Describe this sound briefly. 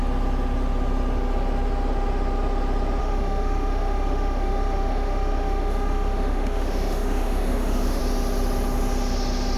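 Diesel engine and hydraulic drive of a truck-mounted concrete boom pump running at a steady idle, a constant hum with a few steady tones.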